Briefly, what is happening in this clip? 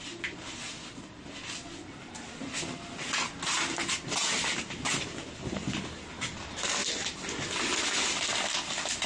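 Hands handling things.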